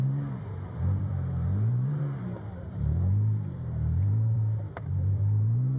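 A modified off-road 4x4's engine revving hard under load as it claws up a steep dirt bank. Its pitch rises and falls in repeated surges about once a second, and there is a single sharp click about five seconds in.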